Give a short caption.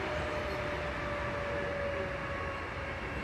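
Sanyo Electric Railway train running and slowing, the whine of its traction motors falling steadily in pitch as it brakes for a station.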